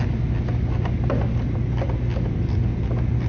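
Quarter-inch ratchet clicking in short, irregular runs as screws are snugged into a plastic air filter housing cover, over a steady low hum.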